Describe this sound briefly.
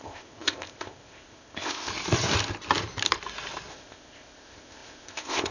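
A cardboard shoe box and tissue paper being handled: rustling and crinkling in irregular bursts, with a few light taps and clicks between them.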